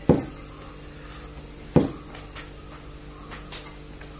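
Eating by hand from a steel plate: a few sharp clicks and knocks as fingers mix wheat puttu against the plate, the loudest about two seconds in, with fainter ticks between. A faint steady hum underneath.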